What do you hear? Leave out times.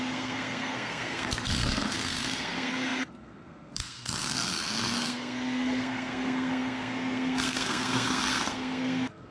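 Wire-feed welder running beads on sheet steel, the arc giving a steady hiss.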